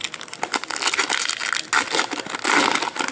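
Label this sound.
card pack wrapper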